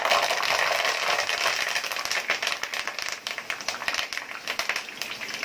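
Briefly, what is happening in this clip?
Fresh curry leaves deep-frying in hot oil.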